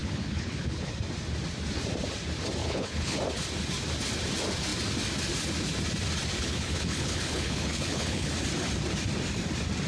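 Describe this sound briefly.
Freight train of covered hopper cars and tank cars rolling past with a loud, steady rumble. Its wheels clack continuously over the rail joints.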